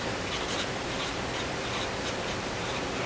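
Felt-tip marker pen writing words on paper: a run of short, faint strokes.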